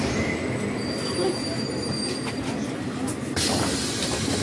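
Metro train of the 81-740 type rumbling slowly into a station with a faint squeal of wheels or brakes. About three and a half seconds in, a sudden loud clunk is followed by a steady hiss.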